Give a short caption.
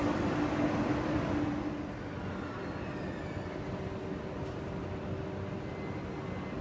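A TGV trainset running along the platform, a steady rumble with a constant low tone.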